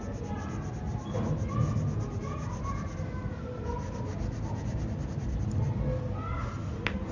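Colored pencil scratching back and forth on paper, shading in an area with steady strokes. A single sharp click sounds about seven seconds in.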